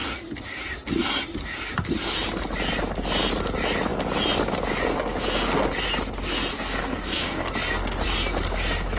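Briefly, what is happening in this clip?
Red hand air pump worked in repeated strokes to inflate an inflatable roof tent, each stroke a rasping rush of air.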